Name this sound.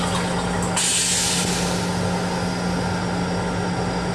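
train car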